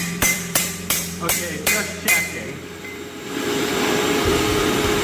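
Hammer blows on a steel lawnmower blade laid on an anvil: about seven ringing strikes in quick succession, a little under three a second, as the blade is straightened. The hammering stops after about two and a half seconds, and a steady rushing noise comes up about a second later.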